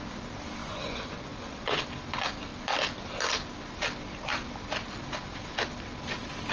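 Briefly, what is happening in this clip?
Close-miked eating sounds of a person biting and chewing crunchy raw vegetables, the lalapan of a Sundanese meal.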